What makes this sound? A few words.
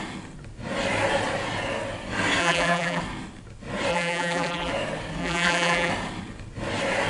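noise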